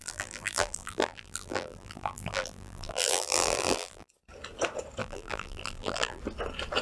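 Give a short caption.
Close-miked eating: wet chewing and smacking in a rapid run of sharp clicks, with crunching bites of red pickled radish and slurps of instant noodles.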